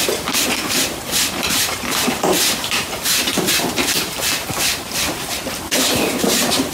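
A grooming brush swished over a pony's coat in short, scratchy strokes, about two or three a second.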